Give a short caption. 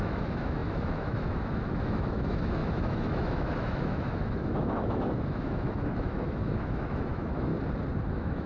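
Steady wind buffeting on an action camera microphone riding low on a moving electric skateboard, mixed with the rumble and hiss of the board's large pneumatic off-road tyres rolling over wet asphalt.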